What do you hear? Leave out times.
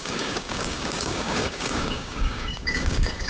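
A small bell on a pointing dog's collar jingling steadily as the dog moves, over crackling and rustling of brush and leaves underfoot as a hunter pushes through the undergrowth.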